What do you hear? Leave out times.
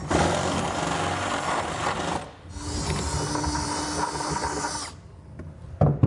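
Cordless drill with a 5/8-inch bit enlarging pilot holes through a pickup's steel bed floor. The motor whines and the bit grinds through the metal in two runs.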